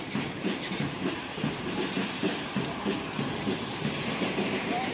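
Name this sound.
drum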